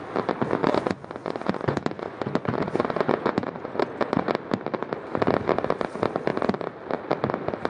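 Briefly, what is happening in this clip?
Aerial firework shells bursting one after another in a dense, unbroken barrage of bangs and crackling.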